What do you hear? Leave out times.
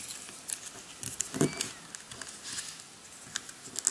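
A sheet of origami paper being folded and creased by hand: faint, irregular crinkling and rustling with short crisp clicks as the flaps are squashed and pressed flat.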